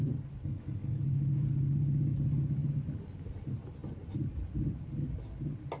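Thick adobo sauce of chicken livers and gizzards bubbling low and steady in a wok as it is cooked down nearly dry, breaking into uneven plops in the second half. A sharp click near the end, as the metal spoon strikes the pan.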